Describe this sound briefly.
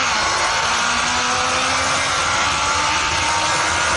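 The buggy's Honda CBR1000F inline-four motorcycle engine pulls hard under acceleration.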